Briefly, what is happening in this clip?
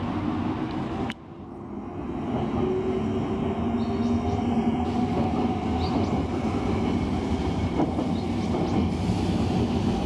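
Hankai Tramway's 1928-built Mo 161 streetcar approaching and running past close by, its wheels on the rails and its traction motors growing steadily louder.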